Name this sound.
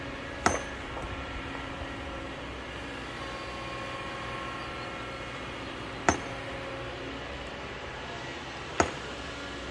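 hammer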